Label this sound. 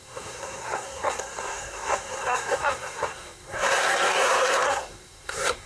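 RC model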